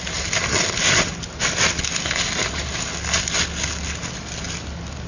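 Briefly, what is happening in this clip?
Clear plastic wrapping crinkling and rustling in the hands as a small reel part is unwrapped, an irregular crackle with many small clicks.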